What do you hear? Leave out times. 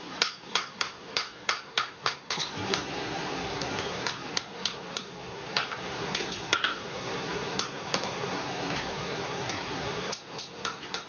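Blacksmith's hand hammer striking a glowing iron rod on an anvil, forging it into shape.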